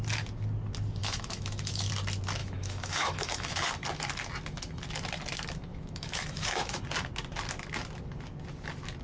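Foil wrapper of a Panini Court Kings trading-card pack crinkling and tearing as it is opened by hand, with irregular crackles and a few sharper rips.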